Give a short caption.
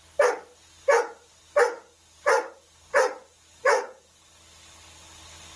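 Doberman barking repeatedly at a wild boar penned behind bars.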